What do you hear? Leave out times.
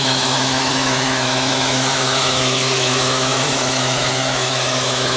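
Plaster spray gun from a G4 plastering machine blasting mortar onto a wall with compressed air: a loud, continuous hiss.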